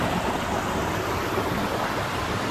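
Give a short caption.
Shallow, fast-flowing stream rushing over rocks in a narrow cave gorge: a steady, even rush of water.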